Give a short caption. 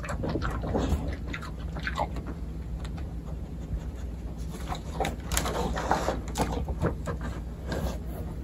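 A dog rummaging nose-first through a cardboard box and crumpled paper for kibble.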